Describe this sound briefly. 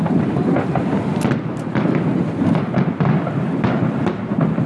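Distant aerial fireworks display: a continuous thunder-like rumble of shell bursts, with many sharp cracks and bangs at irregular intervals.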